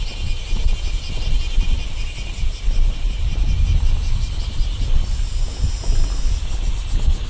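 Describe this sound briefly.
Chorus of summer insects calling over the rice fields: a dense, high, pulsing trill.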